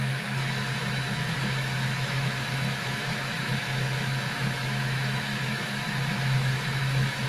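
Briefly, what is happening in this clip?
HyperCube CoreXY 3D printer printing: its stepper motors hum in a steady, fluttering low drone as the head makes small moves, over the whir of the hotend cooling fan and a thin steady high whine.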